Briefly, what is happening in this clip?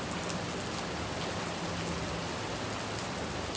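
Steady rain falling, an even hiss of many drops, with a few single louder drop ticks standing out.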